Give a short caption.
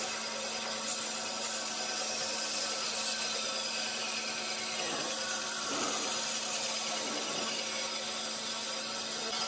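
Band saw running steadily with its blade cutting through a thick pine board along a curved line, a constant motor hum under the cutting noise. A couple of whines slide downward in pitch during the cut.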